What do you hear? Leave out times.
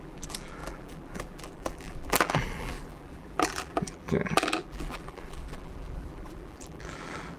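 Plastic blister packaging being cut with kitchen scissors and handled: irregular snips, crackles and scrapes of stiff plastic and card.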